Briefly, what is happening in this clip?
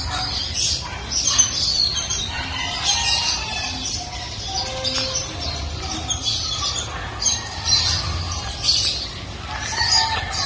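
A rooster crowing several times, with small birds chirping throughout.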